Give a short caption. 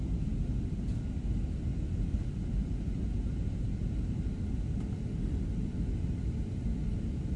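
Steady low rumble of an airliner's engines and rushing air, heard from inside the passenger cabin.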